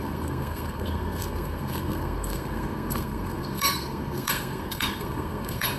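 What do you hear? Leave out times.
Metal spoon clinking against a ceramic bowl while cutting up a fried egg over rice.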